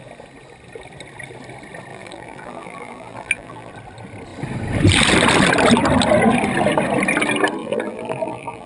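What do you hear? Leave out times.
Scuba diver's exhalation through the regulator.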